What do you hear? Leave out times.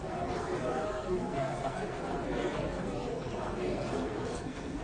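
Crowd chatter: many people talking at once in overlapping conversations.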